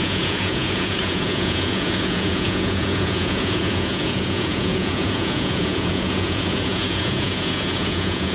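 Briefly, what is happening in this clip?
Sweet potato leaves sizzling as they are stir-fried in a wok, with a wooden spatula tossing them, over a steady low hum.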